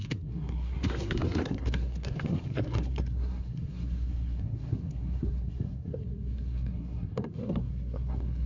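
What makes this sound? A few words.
handling noise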